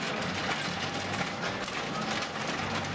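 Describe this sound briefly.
Plastic mahjong tiles clattering and clicking almost without pause as they are handled on an automatic mahjong table.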